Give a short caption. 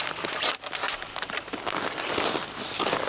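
Rustling, crinkling handling noise as paracord is pulled tight around three lashed wooden tripod poles. Boots shift on the snow and twigs throughout, with scattered crackles and a few sharper clicks.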